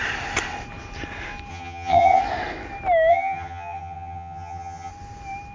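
Minelab GPX 6000 gold detector's steady, mid-pitched threshold tone, with two brief louder warbles where the pitch dips and recovers, about one and a half and two and a half seconds in.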